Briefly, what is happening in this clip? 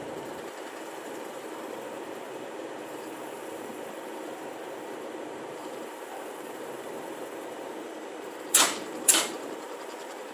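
Metal lathe running steadily while its cutting tool turns a spinning sprocket blank.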